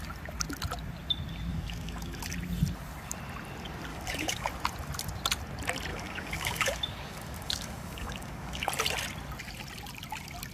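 Kayak paddle blades dipping and dripping into river water in irregular splashes, over the faint trickle of flowing current.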